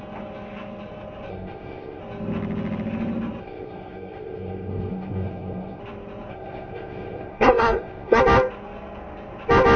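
Car horn honked in three pairs of short toots near the end, over a steady background drone of traffic and engine noise.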